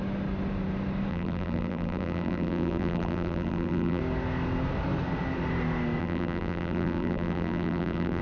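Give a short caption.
UTV engine running under load on a trail.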